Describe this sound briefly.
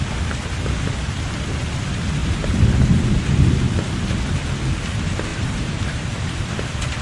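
Steady rain with low, rolling thunder.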